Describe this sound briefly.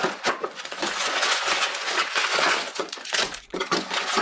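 Plastic crinkling and tearing as a Panini Prizm NFL cello multi-pack box is unwrapped and opened and its cellophane-wrapped packs are handled.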